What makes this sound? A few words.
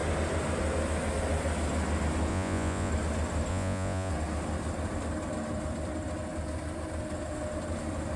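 combine harvester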